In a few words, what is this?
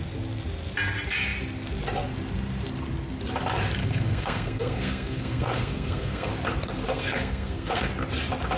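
stirring spatula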